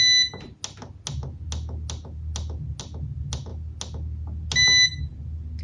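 Jura X9 professional coffee machine beeping once, then clicking evenly a little over twice a second over a low hum, and beeping again near the end, as its buttons are pressed to call up the total cup counter.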